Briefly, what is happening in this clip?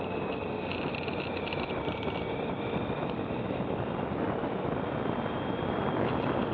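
Motorcycle on the move: steady wind rush over the camera microphone with the engine note underneath, its pitch rising and falling as the throttle is worked.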